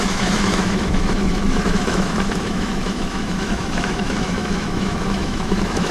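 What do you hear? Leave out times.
Commander electric unicycle riding over a dirt and gravel trail: steady tyre and wind noise with occasional jolts.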